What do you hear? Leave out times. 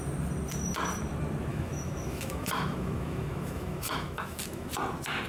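A kitchen knife chopping carrot and green beans on a thick wooden cutting board.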